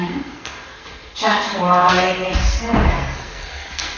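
A woman's voice calls out two long, drawn-out words. Near the end of the second, about three seconds in, there is a dull low thud as a body lands on a yoga mat.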